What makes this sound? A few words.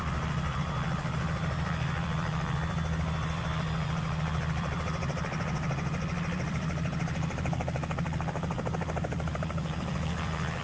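helicopter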